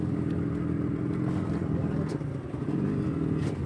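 Outrigger boat's engine running steadily with a low, even hum, and a couple of light knocks near the middle and near the end.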